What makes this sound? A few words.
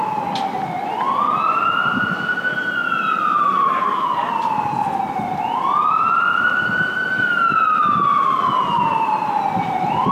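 siren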